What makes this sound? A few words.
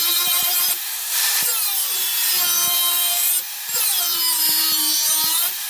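angle grinder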